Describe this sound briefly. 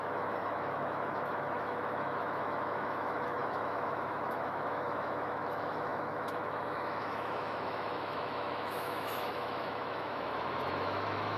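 A New Flyer D40i low-floor city bus's diesel engine idling with a steady hum.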